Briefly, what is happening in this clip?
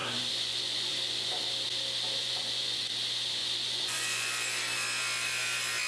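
Table saw cutting a softwood board lengthwise, the blade giving a steady whine as it runs through the wood.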